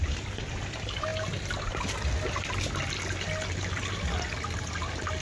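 Water from a hydram pump's half-inch delivery pipe pouring and splashing steadily into a water storage tank, with small scattered splashes.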